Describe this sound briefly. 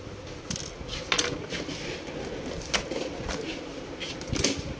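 A few faint, scattered clicks and scrapes of a screwdriver undoing the screws of an HP ProBook 430 laptop's bottom service panel and the cover being lifted off.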